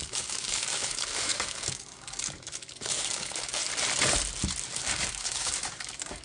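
Clear plastic air-column bubble wrap and cellophane crinkling and rustling as a box is slid out of the packaging, with a louder crinkle about four seconds in.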